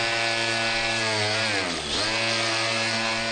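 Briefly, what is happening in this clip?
Cordless angle grinder with a wire cup brush running at speed, scrubbing old coating off a fiberglass surface to get down to bare fiberglass before flashing.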